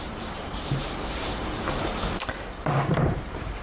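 A velour drawstring bag rustling as it is pulled off a porcelain whisky flagon. There is a sharp knock about two and a half seconds in, followed by a louder low clunk just after three seconds.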